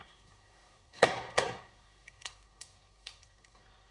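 An egg knocked twice against the rim of a mixing bowl, sharp knocks about a second in, then a few small clicks of the shell being broken open over the bowl.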